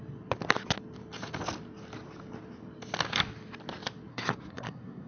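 A few sharp clicks about half a second in, then several short bursts of scratchy rustling.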